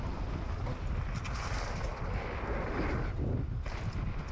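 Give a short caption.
Wind buffeting the microphone of a mountain bike's action camera at riding speed, a heavy steady rumble, over the crunch and rattle of knobby tyres rolling down a dirt trail with scattered knocks from bumps.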